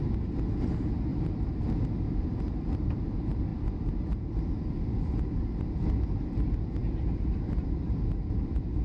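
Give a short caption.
Steady low drone inside the cabin of a Boeing 737-800 on approach: its CFM56 engines and the airflow over the fuselage.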